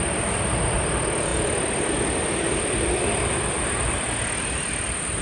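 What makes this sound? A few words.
wind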